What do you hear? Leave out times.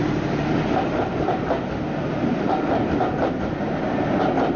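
Ex-British Railways Class 14 diesel-hydraulic locomotive passing under power, its Paxman Ventura diesel engine running loudly and steadily.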